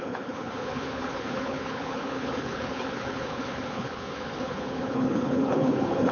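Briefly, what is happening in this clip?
A swarm of honeybees buzzing in a steady, dense hum.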